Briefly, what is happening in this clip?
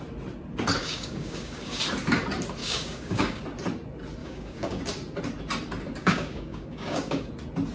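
Cardboard packaging being handled on a countertop: irregular knocks and taps of cardboard mixed with short sliding, scraping rustles.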